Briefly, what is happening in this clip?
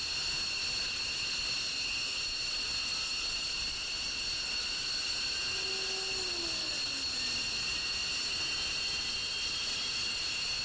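F-15 fighter's F100 turbofan engines running with a steady, loud, high-pitched whine.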